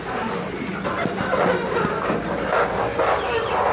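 Domestic hens clucking, with a few sharp clicks scattered through; the loudest click comes a little under three seconds in.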